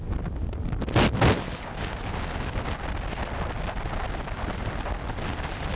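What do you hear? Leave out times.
Heavy wind buffeting on the microphone of a vehicle moving at highway speed, with road and engine noise underneath.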